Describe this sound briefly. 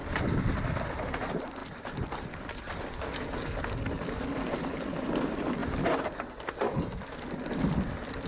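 Wind buffeting the microphone while a bike is ridden over a rough trail, with scattered rattles and knocks from the bike and the ground throughout.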